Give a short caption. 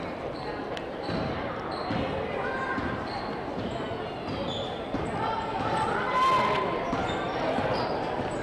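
A basketball dribbled on a hardwood gym floor, with repeated bounces echoing in the large gymnasium, over a background of voices.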